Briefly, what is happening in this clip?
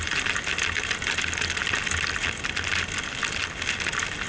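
Steady rain patter, thick with close, crackly drop ticks, and rainwater trickling out of a metal gutter downspout onto concrete.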